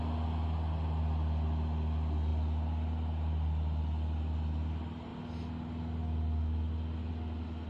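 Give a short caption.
Case double-drum road roller's diesel engine running steadily as the machine works over loose fill soil.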